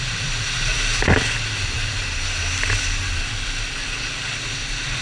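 Inflatable banana boat skimming fast over choppy sea under tow: a steady low rush of wind and water on the camera's microphone, with a sharp knock a little over a second in and a fainter one about a second and a half later.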